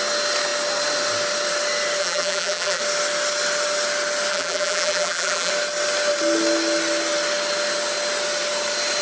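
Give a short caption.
Euro Fine EF6239 1000-watt handheld vacuum cleaner running steadily, its small brush attachment drawn over a computer keyboard. A constant whine sits over the rush of air.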